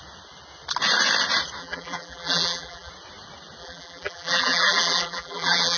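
Four short breathy huffs and sniffs, close to the microphone; the first, about half a second in, is the loudest, and the last two come close together near the end.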